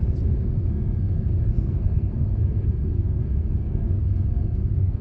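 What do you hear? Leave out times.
Steady low rumble of engine and airflow noise inside the passenger cabin of an Airbus A350 descending on approach to land.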